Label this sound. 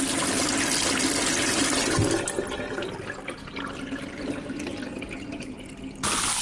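running water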